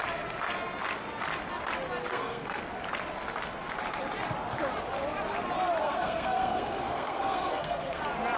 Piazza S.Giovanni
A trumpet starts to play...